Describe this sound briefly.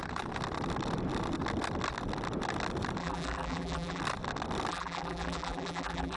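Steady rush of wind on the microphone, with a constant rattle and clicking from a bicycle in motion.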